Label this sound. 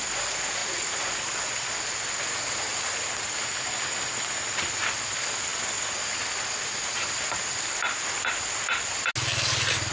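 trowel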